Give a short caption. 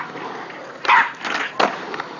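A small dog barking again and again in short sharp barks, sometimes two in quick succession, over the rolling rumble and clacks of skateboard wheels on a concrete bowl.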